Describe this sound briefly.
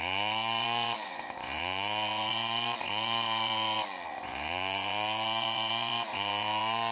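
Stihl MS 070 two-stroke chainsaw running hard, its engine pitch dipping and climbing back again and again as the throttle is eased and reopened.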